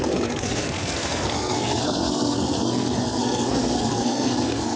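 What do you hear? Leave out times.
The engines of a multi-engine modified pulling tractor running, loud and steady.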